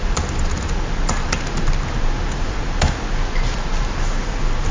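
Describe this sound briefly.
Computer keyboard keys clicking in a few scattered, irregular strokes as code is typed.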